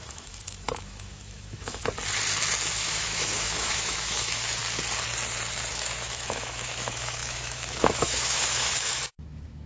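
Hot animal fat sizzling and crackling in a pan, with a few sharp clicks. The loud hiss starts about one and a half seconds in and cuts off suddenly near the end.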